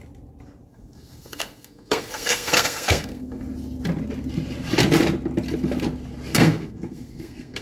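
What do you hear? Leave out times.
Spice jars and containers knocking and rattling against each other and the shelf as they are handled in a kitchen cupboard.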